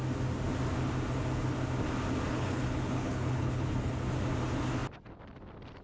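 Charter boat's engine running steadily, a loud even drone with a deep hum. About four and a half seconds in it stops abruptly and gusts of wind buffet the microphone.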